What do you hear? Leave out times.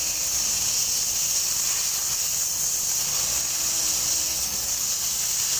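Oxy-fuel cutting torch cutting 20 mm steel plate.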